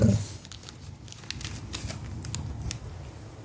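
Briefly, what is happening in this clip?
A dog eating dry dog biscuits, with scattered crunching clicks as it chews the kibble.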